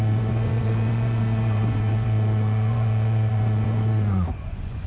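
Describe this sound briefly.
Electric motor and propeller of an E-flite Opterra flying wing running at steady high throttle with a strong, even whine.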